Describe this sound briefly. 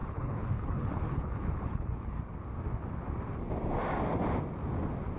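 Wind of a paraglider's free flight rushing over the microphone of the pilot's camera: loud, steady, deep buffeting, swelling briefly a few times in gusts.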